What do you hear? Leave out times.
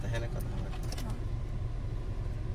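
Steady low rumble of a car's engine and road noise heard inside the cabin.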